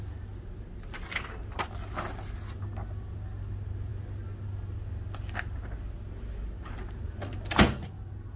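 The plastic top cover of an Oki MB562 printer is shut with one sharp snap near the end. Before it, about half a second in, come handling rustles and a few light clicks, over a steady low hum.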